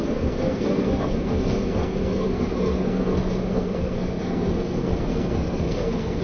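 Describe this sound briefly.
Intercity bus driving steadily: the engine runs with an even drone under tyre and road rumble, heard from inside the front of the cabin.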